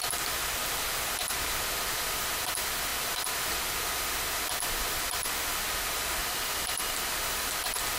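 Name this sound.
computer mouse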